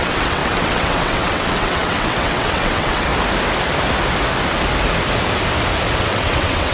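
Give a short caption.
Steady, even rush of a mountain stream's flowing water.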